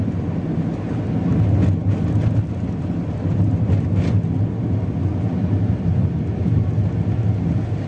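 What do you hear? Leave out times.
Inside a moving car's cabin: steady low engine and tyre hum while driving on city roads, with a few light clicks.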